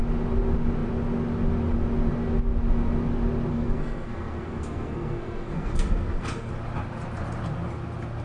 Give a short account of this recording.
Recording of a trip on the Montgomery elevator in Wescoe Hall at the University of Kansas. Montgomery Elevator Company was a vertical transportation company that also built the elevator tramway in the St. Louis Gateway Arch.